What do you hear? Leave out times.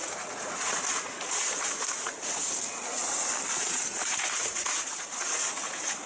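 Blue polyethylene tarp rustling and crinkling in bursts, with sharp crackles.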